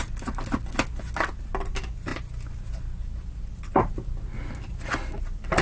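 A deck of tarot cards being shuffled by hand: a quick run of soft card clicks and flicks that thins out, with one sharper snap about four seconds in.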